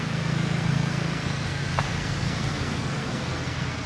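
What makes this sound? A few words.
hum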